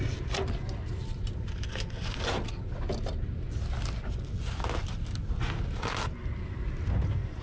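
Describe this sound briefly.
Old foil-faced fiberglass duct insulation being torn and pulled off a sheet-metal duct by gloved hands: irregular crackling and rustling, with a steady low hum underneath.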